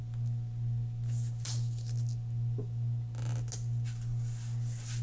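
A steady low background hum, with a few faint paper rustles and soft taps as a paper planner sticker is pressed and smoothed onto the page by hand.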